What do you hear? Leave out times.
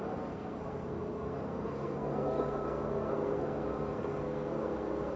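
Wake boat's 6.2-litre Raptor 440 V8 inboard pulling away with full ballast.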